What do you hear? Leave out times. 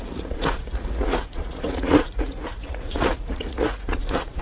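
Close-up biting and chewing of matcha-powder-coated ice cubes: a dense, continuous run of crisp cracks and crunches.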